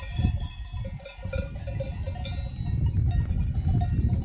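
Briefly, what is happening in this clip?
Bells on grazing alpine pasture livestock ringing on and off as the animals move. Gusts of wind rumble on the microphone underneath.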